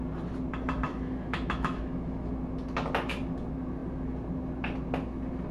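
Plastic measuring spoons clicking and clattering as they are handled, light clicks in small clusters with the sharpest pair about three seconds in, over a faint steady hum.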